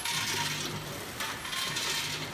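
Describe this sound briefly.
Vertical form-fill-seal bagging machine running through its packaging cycle.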